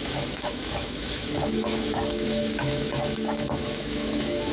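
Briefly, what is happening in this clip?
Sliced shallots, garlic, green chillies and curry leaves sizzling in coconut oil, the shallots and garlic nearly softened. A wooden spatula stirs them around a nonstick pan with irregular scraping clicks.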